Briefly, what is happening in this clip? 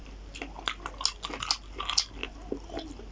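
Close-up eating sounds of chicken feet and other food eaten by hand: irregular wet smacks, bites and crunchy clicks of chewing.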